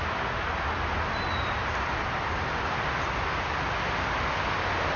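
Steady rushing background noise with a low rumble beneath it, and one faint short high chirp about a second in.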